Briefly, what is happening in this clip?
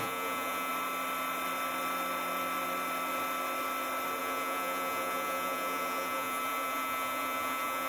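Mazak Integrex multitasking CNC machine milling a metal part with a small end mill: a steady machine whine with several held high tones.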